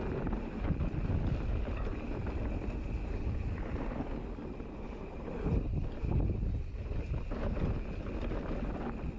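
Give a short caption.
Mountain bike riding down a dirt singletrack: tyres rolling over dirt with frequent knocks and rattles from the bike over bumps, mixed with wind rumble on the microphone. The noise swells and eases over the ride.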